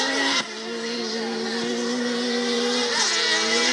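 Autocross race car engines running hard at high revs, the pitch holding mostly level and dipping briefly about three seconds in. The loudness drops suddenly about half a second in.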